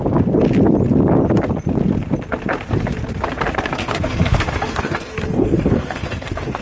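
Mountain bike clattering down concrete steps: tyres knocking on each step edge and the frame and parts rattling, in a quick irregular run of knocks. A heavy low rumble is loudest in the first two seconds.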